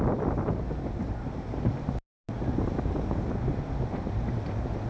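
Wind buffeting the microphone over a jet ski's engine running and its hull churning through the water. The sound cuts out for a moment about two seconds in.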